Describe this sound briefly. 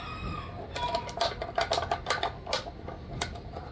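Clicks, taps and small scrapes of an AR-7 rifle's receiver and plastic buttstock being handled as the receiver is screwed into the stock.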